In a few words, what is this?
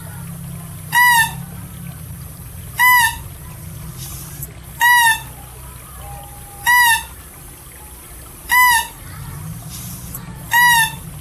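mouse deer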